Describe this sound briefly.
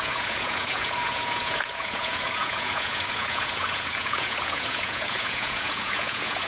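Small garden-pond waterfall spilling over stacked rocks into the pond: a steady splashing trickle.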